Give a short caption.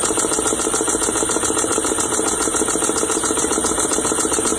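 Elmer's #2 model engine running on compressed air, its exhaust puffing and its parts clicking in a rapid, even rhythm.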